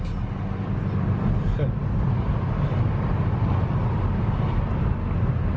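Car driving along city streets, heard from inside the cabin: a steady low rumble of engine and road noise.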